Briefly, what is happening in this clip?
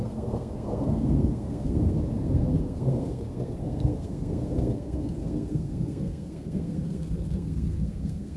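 A low, rolling rumble like thunder, starting abruptly out of silence, with a faint hiss above it.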